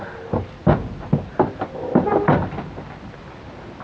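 A horse's hooves knocking on a trailer loading ramp as it steps down off it: about six hollow knocks in the first two and a half seconds, stopping once it is on the grass.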